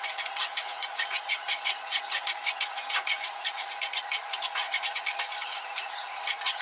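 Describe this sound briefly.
Wooden spatula scraping and stirring semolina with cashews, almonds and raisins across a flat non-stick pan: rapid, irregular scrapes and light clicks as the semolina is dry-roasted in ghee until it puffs.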